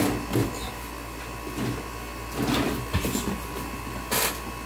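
Objects being handled on a workbench: a few clicks and knocks, the loudest about half a second in, and a short scraping rustle a little past four seconds, over a faint steady electrical hum.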